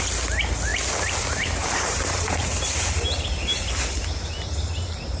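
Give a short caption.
Rustling through long grass.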